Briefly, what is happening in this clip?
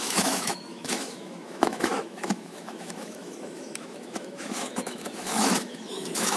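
Small knife blade scraping and slicing through plastic packing tape on a cardboard box, in short irregular strokes.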